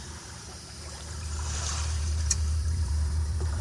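A steady low hum under a soft wash of noise that dips early on, then swells after about a second and a half and holds, with one faint click in the middle.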